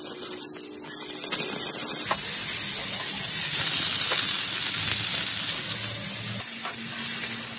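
Chicken cocktail sausages sizzling in hot oil in a frying pan; the sizzle grows much louder about two seconds in and stays strong.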